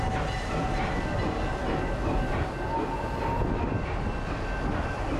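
Serengeti Express park train rolling along its track, heard from aboard its open-sided cars: a steady, loud rumble of wheels on rails.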